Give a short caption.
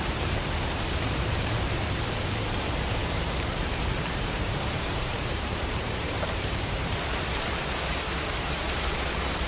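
Recorded rain falling steadily, an even wash of noise with no breaks or thunder.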